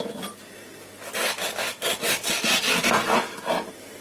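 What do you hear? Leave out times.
A kitchen knife slicing through mango on a wooden cutting board.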